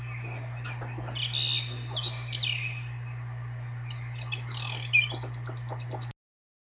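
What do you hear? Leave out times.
Birds chirping over a steady hiss.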